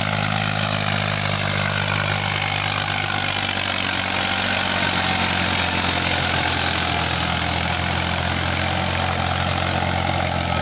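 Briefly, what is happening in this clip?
Eicher 480 tractor's diesel engine running steadily while it pulls a rotary tiller through a flooded field.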